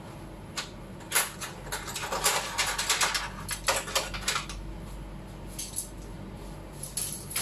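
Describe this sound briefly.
Scattered light clicks, taps and rustling from hands handling tester leads and the LED backlight strips of an opened TV panel, coming in clusters with pauses between them. A faint steady hum runs underneath.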